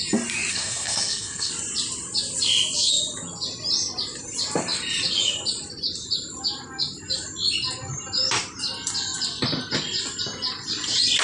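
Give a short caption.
Birds chirping and twittering, short high calls repeating throughout, with a few sharp clicks.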